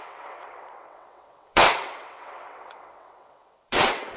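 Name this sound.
gunshots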